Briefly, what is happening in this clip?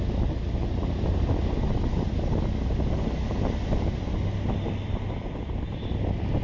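Wind buffeting the microphone from inside a moving vehicle with an open side, over the steady low rumble of the vehicle running on a wet road.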